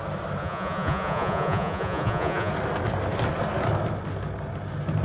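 OO gauge Class 143 Pacer two-car model unit running along the track. Its motor hums steadily under the rumble of small wheels on rails, with a string of sharp clicks as the wheels cross rail joints and points.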